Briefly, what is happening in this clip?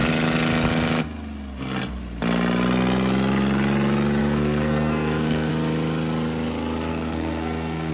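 Diesel tractor engines of a John Deere 5050 and a New Holland 3630 revving hard under heavy load in a tug-of-war, pitch climbing in long rises.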